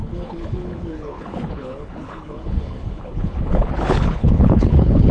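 Wind buffeting the microphone on an open boat deck, a low rumble that grows louder about halfway through.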